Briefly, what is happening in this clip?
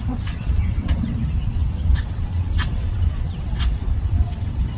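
Insect chorus: a steady, high-pitched chirring that does not let up, with a low rumble beneath it. A few short clicks cut through.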